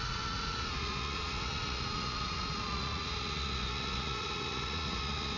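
FPV quadcopter's brushless motors and propellers, heard from the onboard GoPro: a steady whine of several stacked tones over a rush of wind and prop noise. The pitch rises slightly at the start and then holds level in cruise.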